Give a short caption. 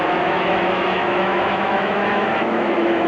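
Late model stock cars' V8 engines running at speed on an oval track, several engines overlapping in a steady drone.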